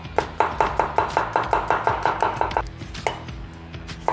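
Chinese cleaver chopping on a bamboo cutting board, slicing garlic in a quick, even run of about six or seven chops a second. This is followed by two single cuts into a cucumber near the end.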